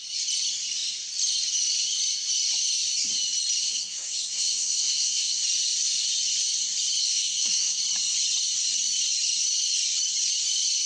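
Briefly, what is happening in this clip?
Loud, dense chorus of Amazon rainforest insects.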